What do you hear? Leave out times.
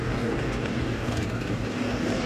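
A Fendt 930 Vario tractor's six-cylinder diesel engine running steadily under load while it hauls a dumper trailer.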